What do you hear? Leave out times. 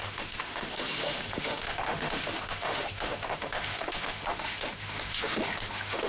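Rowboat being rowed.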